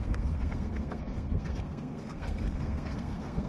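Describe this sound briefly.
Gloved hands and boots on the steel rungs of a tower crane's mast ladder, giving scattered clicks and knocks as the wearer climbs.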